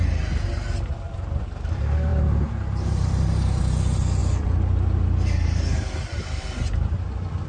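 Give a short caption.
Forklift engine running steadily as the truck is driven and its mast worked.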